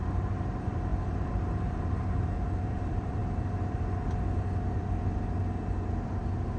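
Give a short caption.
Steady road and engine noise of a vehicle cruising at motorway speed: an even low rumble with a faint steady hum above it.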